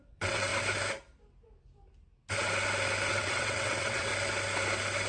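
Electric coffee grinder grinding coffee straight into a metal dosing cup, switched on in bursts: a short burst of under a second about half a second in, then a longer run of about three seconds that cuts off near the end. A steady motor hum runs under the grinding noise.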